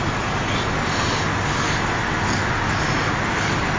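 Steady road traffic noise from passing vehicles on an urban street.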